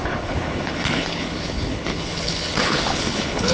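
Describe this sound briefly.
Ski edges scraping and carving across hard snow as a giant slalom skier passes close.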